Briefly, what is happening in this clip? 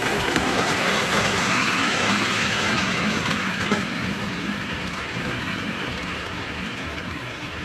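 HO scale model train of loaded ore hopper cars rolling past on the layout, its metal wheels clicking along the track.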